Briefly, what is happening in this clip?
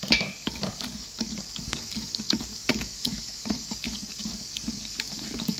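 Boiled cherry plums being pressed and rubbed through a stainless steel colander with a wooden spatula: wet squelching and scraping in quick irregular strokes, with a sharp click now and then.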